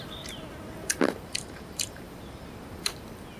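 Mouth sounds of a person eating a roasted egg: a handful of sharp clicks and smacks, the loudest a double click about half a second in, with wet chewing between them.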